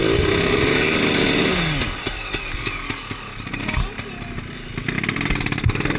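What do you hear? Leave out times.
Dirt bike engines.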